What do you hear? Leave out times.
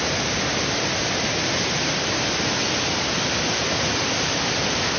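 Waterfall pouring into a rocky pool and river, a steady rush of water that does not let up.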